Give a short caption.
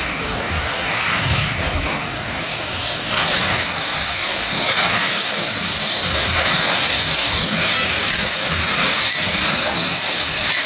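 Syma X5C toy quadcopter in flight.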